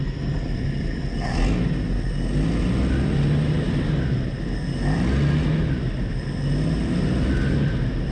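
Jeep CJ5's AMC 232 inline-six engine running warm and being revved by hand at the carburetor throttle a few times, its pitch rising and falling with each rev. The owner has found the new manifold's gasket leaking on the front side.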